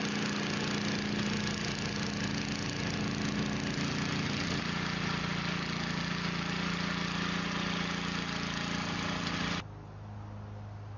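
Small gasoline engine of a rear-tine rototiller running steadily as it churns soil. About nine seconds in, it drops suddenly to a quieter steady engine hum.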